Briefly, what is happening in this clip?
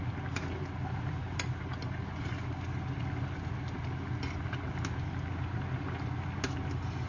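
A steady low mechanical hum, with irregular sharp clicks of a metal spoon against the pot as red beans are stirred at the boil.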